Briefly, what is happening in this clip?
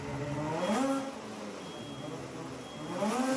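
Ski-Doo Gen5 turbo snowmobile's 850 two-stroke engine, warmed up and unloaded, breathing through a GGB Quiet Can aftermarket exhaust.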